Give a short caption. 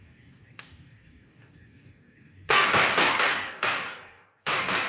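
Rapid semi-automatic 9mm fire from an AR9 carbine with a slant muzzle brake.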